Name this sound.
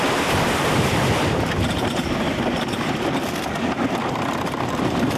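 roller coaster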